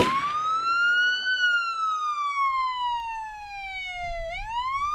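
A wailing siren, its pitch rising for about a second and a half, falling slowly for about three seconds, then rising again near the end. It starts with a sharp hit.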